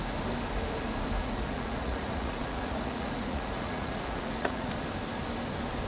Recorded on Zoom H4n + Rode NTG 1, 15.10. 2015 around 10pm.